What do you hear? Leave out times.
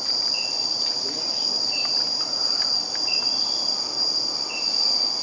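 Night insect chorus in tropical forest: a steady high-pitched trill throughout.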